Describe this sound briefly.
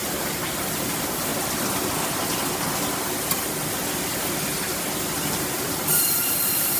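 CNC sawmill running with a steady mechanical noise, broken by three stretches of a louder high-pitched squealing whine as the saw cuts boards from a log fed through on the carriage.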